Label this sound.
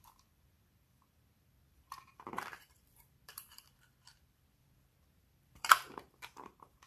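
zipper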